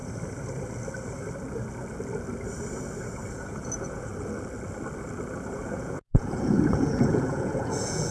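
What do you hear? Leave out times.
Underwater ambience of a scuba dive: a diver's regulator breathing, with repeated hissing breaths and rushing swells of exhaled bubbles.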